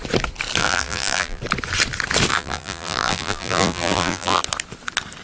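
Shell of a soy-marinated raw mud crab cracking and crunching as hands pry the top shell off: a quick run of small sharp cracks and tearing that stops about five seconds in.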